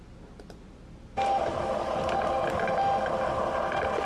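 Thermal label printer feeding and printing a shipping label. It starts suddenly about one and a half seconds in with a loud, steady motor whine and whir.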